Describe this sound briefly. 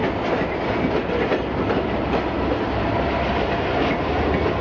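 Empty coal hopper train rolling past, its wheels clacking on the rail joints and the cars rattling, growing slowly louder.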